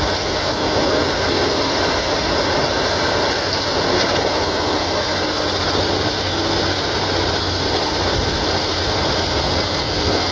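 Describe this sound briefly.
Caterpillar hydraulic excavator's diesel engine running steadily as it works.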